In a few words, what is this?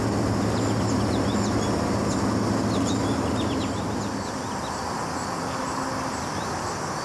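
traffic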